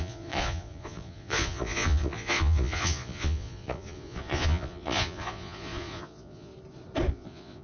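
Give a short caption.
Plastic bench scraper scraping and gathering sticky bread dough across a countertop.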